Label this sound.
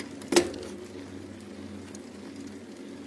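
road traffic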